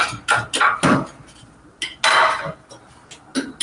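Lid of a metal stain can being pried open: a quick string of sharp metallic clicks, then a louder clank with a short ring about two seconds in, and a few light clicks near the end.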